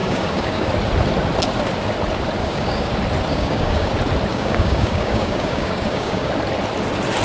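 A river running steadily, a faint even rush of water, with one sharp click about a second in and a few more clicks near the end.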